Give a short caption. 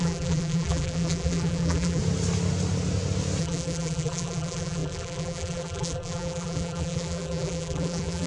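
A steady low engine hum, with a few faint high clicks.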